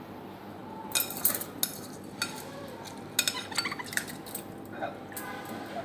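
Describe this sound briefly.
Light clinks and taps of a cut-glass bowl against an aluminium pressure cooker as the last soaked rice and moong dal are scraped from the bowl into the cooker.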